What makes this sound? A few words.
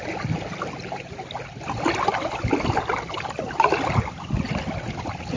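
water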